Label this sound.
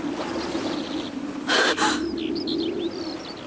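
breathing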